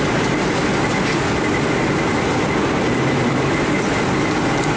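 Steady, loud rushing drone of commercial kitchen machinery, with a faint high whine held throughout.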